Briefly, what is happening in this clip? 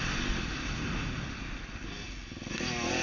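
Dirt bike engine heard from the rider's helmet, revving up and falling back several times as the throttle is opened and closed on a trail ride.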